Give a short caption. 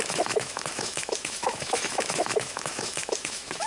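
Chicken pecking at a smartphone screen.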